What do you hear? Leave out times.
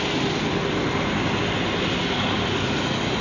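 Steady, loud running of sewer-cleaning machinery at an open manhole: the vacuum suction hose and ventilation blower working without a break.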